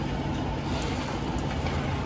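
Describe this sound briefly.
A vehicle engine idling steadily as a low hum.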